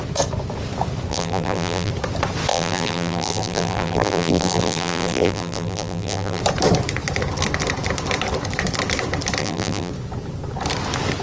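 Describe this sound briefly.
Small clicks, taps and scrapes of hands and a screwdriver working a copper wire loop onto a duplex receptacle's terminal screw and tightening it down.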